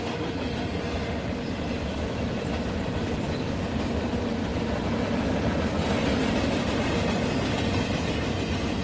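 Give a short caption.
Freight cars of a Union Pacific mixed freight train rolling past: tank cars, covered hoppers and boxcars, their steel wheels running on the rails in a steady, loud rumble.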